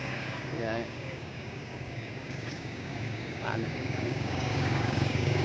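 A vehicle engine running with a steady low hum that grows louder over the last couple of seconds, over street background noise, with two brief snatches of voice.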